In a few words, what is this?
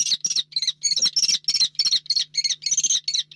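kestrel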